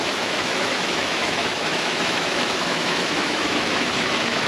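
Heavy squall rain pouring down onto the sea and the boat, a steady dense hiss that swells a little just after the start.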